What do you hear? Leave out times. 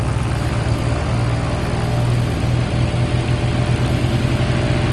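Light aircraft's piston engine and propeller running at low taxi power, a steady drone that grows gradually louder as the plane taxis closer.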